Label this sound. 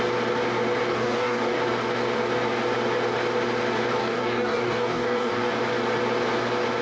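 lathe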